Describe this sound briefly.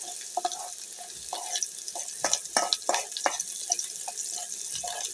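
Onions frying in oil in an aluminium pot, a steady sizzle, while a metal spoon stirs them with frequent clinks and scrapes against the pot, some of them ringing.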